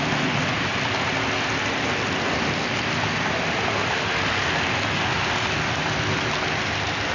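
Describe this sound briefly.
Model freight train rolling steadily past on the layout: a continuous rushing noise of many metal wheels running on the model track.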